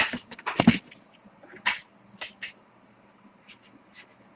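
Handling noise as a camera is picked up and moved: a quick run of clicks and knocks in the first second, a few single clicks around two seconds in, then only faint scattered ticks.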